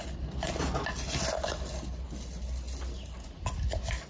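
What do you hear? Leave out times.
A wooden spoon stirring and scraping ground lentil powder in a clear jar, with irregular light clicks and scrapes against the jar.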